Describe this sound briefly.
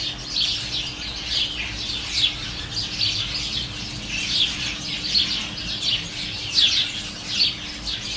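A large colony of house sparrows chirping together, dozens of birds calling at once in a dense, unbroken chatter.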